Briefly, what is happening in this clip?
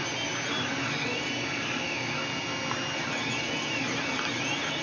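A 3D printer running, its stepper motors whining in repeated rising-and-falling sweeps over a steady hum.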